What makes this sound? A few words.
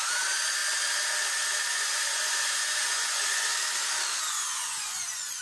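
electric drill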